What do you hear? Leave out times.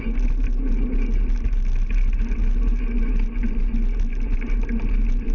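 Bicycle rolling over packed snow, picked up by a handlebar-mounted camera.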